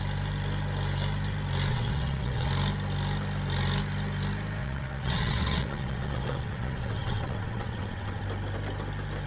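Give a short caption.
Bulldozer's diesel engine running steadily under a deep, even drone, with a few short, louder bursts of noise scattered through it.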